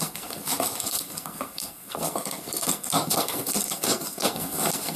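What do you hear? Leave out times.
Scissors cutting through packing tape along the seams of a cardboard box, with many irregular sharp snips and clicks and crackling of tape and cardboard. The cardboard flaps rustle as they are pulled open.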